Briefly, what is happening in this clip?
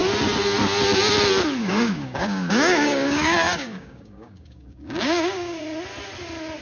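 Open-class hillclimb motorcycle engine revving hard, its pitch swinging up and down as the throttle is worked on the climb.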